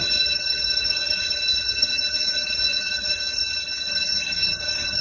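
Building fire alarm bells ringing loudly and continuously as a steady, unbroken metallic ring with several high tones, sounding for a fire alarm test. A single low thump comes under half a second in.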